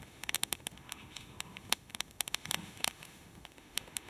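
Wood campfire crackling, with irregular sharp pops, some in quick runs of several.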